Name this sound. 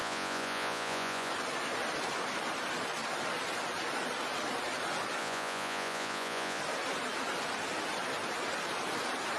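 rain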